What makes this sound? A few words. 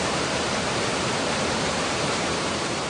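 river rapids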